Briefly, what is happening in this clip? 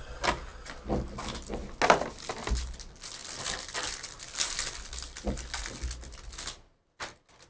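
Clear plastic wrapper of a pack of football trading cards being torn open and peeled off by hand.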